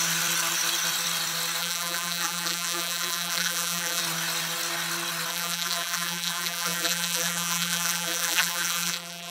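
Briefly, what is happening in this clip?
Handheld electric sander running steadily as it sands the old finish off a wooden tabletop, a constant whirring hum with the sandpaper rasping on the wood.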